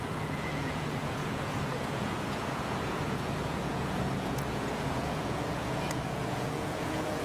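Steady road traffic noise: car and bus engines running with a low hum under the rush of tyres.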